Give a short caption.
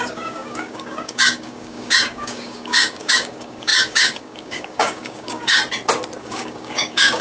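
Close-up mouth sounds of eating.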